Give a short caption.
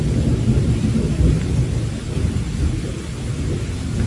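Rolling thunder over steady rain.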